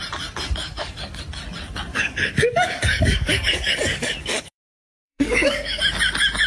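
A person laughing in quick repeated bursts, growing stronger partway through; the sound drops out completely for about half a second, then the laughter resumes.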